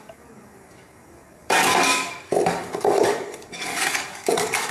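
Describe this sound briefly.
A plate scooping drained rice out of a steel colander and tipping it into a steel pot.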